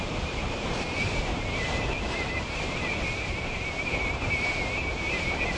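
Wind buffeting the microphone over open sea water, with a thin high whine that wavers in pitch.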